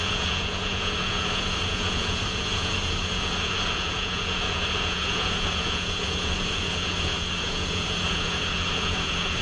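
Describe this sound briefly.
Motorcycle engine running steadily at highway cruising speed, mixed with constant wind noise on the helmet-mounted microphone.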